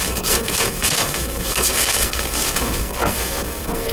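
Light handling noise on a workbench: a few scattered soft clicks and taps as hands handle a paper towel, a small bottle and the airplane's stabilizer, over a steady low hum.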